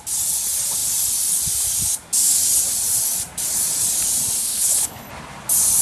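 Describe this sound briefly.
Graco 695 airless paint sprayer gun spraying sealer primer: a loud hiss cut into short bursts as the trigger is pulled and released.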